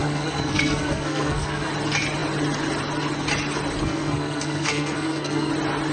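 Soap-making machinery running with a steady motor hum, and the soap bar cutter striking at an even pace, a short sharp stroke about every second and a half.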